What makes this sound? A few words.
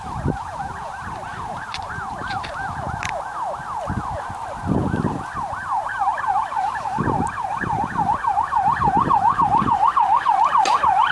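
ambulance siren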